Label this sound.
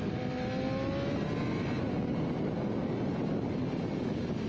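motorcycle engine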